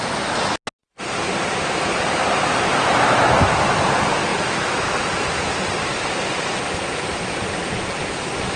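Small mountain stream rushing and splashing down a bed of rocks, a steady rush that drops out completely for a moment just under a second in and swells slightly around three to four seconds in.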